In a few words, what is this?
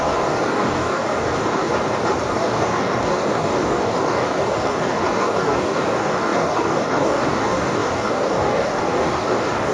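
fishing rod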